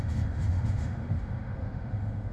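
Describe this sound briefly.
Tram running on its rails: a steady low rumble with a faint motor whine.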